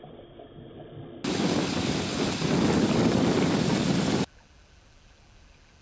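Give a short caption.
Underwater sound from a GoPro Hero4 in its waterproof housing, slowed down with the slow-motion picture: a muffled, low rush of water noise with a few faint ticks.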